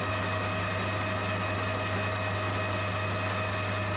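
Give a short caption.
Metal lathe running steadily while aluminium bar stock is faced and drilled.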